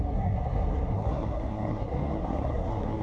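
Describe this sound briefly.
Vehicle engine running under road noise while driving.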